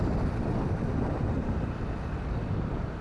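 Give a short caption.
Motorcycle ride with steady wind rush on the microphone over the bike's running engine.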